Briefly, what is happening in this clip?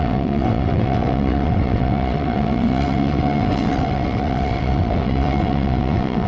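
Container wagons of a freight train rolling past on a curve, wheels clattering over the rails, with a steady high squeal from the wheels in the curve.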